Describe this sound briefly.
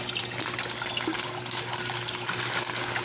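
Water trickling and splashing steadily in a small turtle pond, with a constant low hum underneath.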